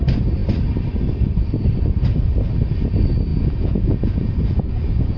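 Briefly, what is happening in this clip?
Express passenger train coach rolling along the track, heard from the open doorway: a steady low rumble with scattered clicks of the wheels over rail joints.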